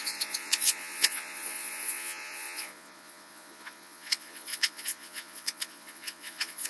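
A tuna can and a metal spoon clinking and tapping against a ceramic ramekin in a string of sharp clicks. Under them is a steady hum that cuts off about two and a half seconds in.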